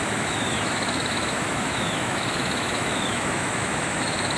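Steady rushing noise of open water and wind by a river. Over it a small animal repeats a high call about three times: a short falling chirp, then a quick buzzy trill.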